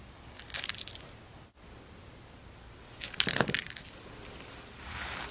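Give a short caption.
A small bell on a cat's collar jingling in short bursts as the cat rolls and paws at a string, with brief rustles of fur on carpet.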